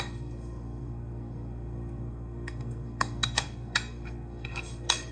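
A metal spoon clinking against a glass baking dish as barbecue sauce is spooned over pork chops: two clinks at the start, then a run of sharp clinks from about three seconds in, over a steady low hum.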